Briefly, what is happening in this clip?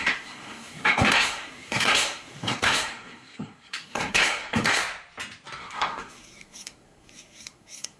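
Knocks on a plywood panel being fitted to a wall.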